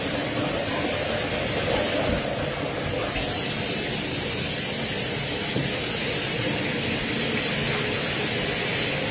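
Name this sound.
tap water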